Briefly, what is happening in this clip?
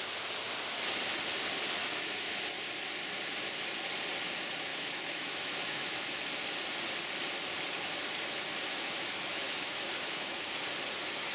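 Steady rushing of a mountain stream pouring over rocks in small cascades, with two short stretches where the water sounds louder and brighter.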